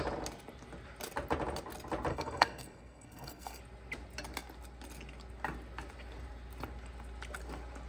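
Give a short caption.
Wooden chopsticks tapping and scraping against a saucepan as chicken wings are turned in thick sauce.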